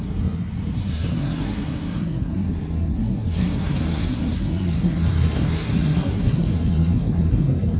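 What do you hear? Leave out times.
Opening of an ambient track.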